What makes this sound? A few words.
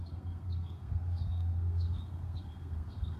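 chirping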